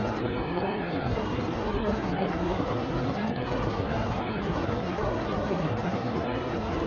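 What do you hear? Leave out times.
Steady rushing of a waterfall cascading over rocks into a stream.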